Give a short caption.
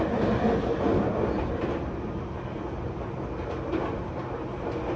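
Tokyu 5050-series train with Hitachi IGBT-VVVF traction control, heard inside the car: the inverter and traction-motor whine rises steadily in pitch as the train accelerates.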